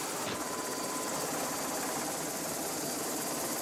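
Helicopter running on the ground, heard from inside the cabin: a loud, steady engine and rotor noise with a few faint, steady high tones. There is a single light click about half a second in.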